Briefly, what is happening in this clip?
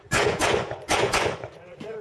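Pistol firing a rapid series of shots in quick strings.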